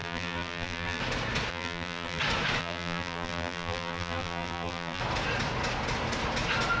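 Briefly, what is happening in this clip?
Steam traction engine chuffing in a steady rhythmic beat as it drives slowly, growing gradually louder as it comes closer.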